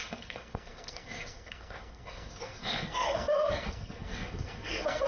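Bichon Frise puppy whining, with short rising-and-falling whimpers about two and a half seconds in and again near the end, after a few faint taps.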